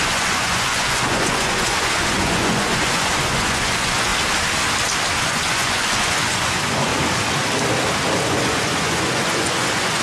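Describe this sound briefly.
Storm with strong wind and heavy rain, a steady loud hiss. A few low rumbles swell and fade within it.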